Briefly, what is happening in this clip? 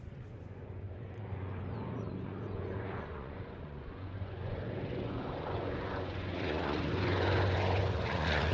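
North American B-25 Mitchell bomber's twin Wright R-2600 radial engines droning on a low flyby.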